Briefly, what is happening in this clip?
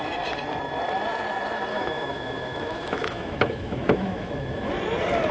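Traxxas TRX-4 RC crawler's stock 21-turn Titan brushed motor and drivetrain whining, the pitch rising and falling with the throttle as it crawls. Several sharp clicks and knocks come from the tyres and body bumping and scraping over rock and roots.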